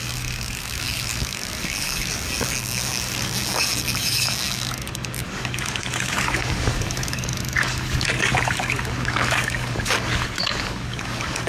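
Water splashing and sloshing: a hooked trout splashing at the surface. A steady watery hiss gives way about halfway through to quick, irregular splashes.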